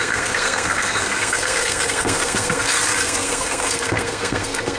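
Coconut-milk prawn curry bubbling in a stainless steel pan while a spatula stirs through the thick sauce, with a few light taps of the spatula against the pan about two and four seconds in.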